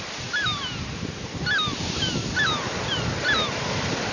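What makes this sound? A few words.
ocean waves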